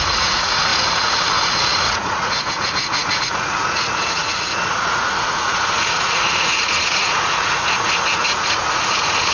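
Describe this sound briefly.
Small pen-style rotary grinder running at a high whine with a burr bit, grinding the aluminium of a Yamaha Jupiter Z cylinder head to enlarge the ports. The sound keeps changing into a rapid rattly chatter and back as the bit bites into the metal and eases off.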